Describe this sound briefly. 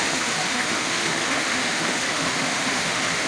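Water pouring through a lake's drainage outlet, a steady waterfall-like rush.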